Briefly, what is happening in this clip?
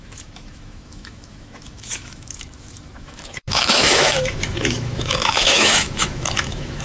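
Close-miked eating sounds.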